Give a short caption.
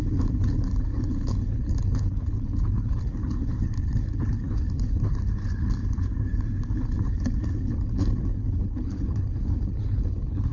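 Steady wind rumble on the microphone of a camera riding along on a cyclocross bike, mixed with the bike's rolling noise and a few faint knocks.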